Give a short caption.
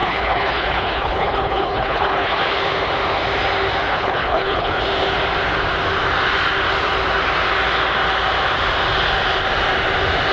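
Airbus A330 Voyager's twin Rolls-Royce Trent turbofans running at taxi power close by.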